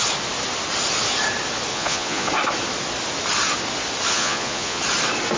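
Fingertips swiping and tapping on a tablet's glass touchscreen: about five faint, brief swishes with a few light taps between them.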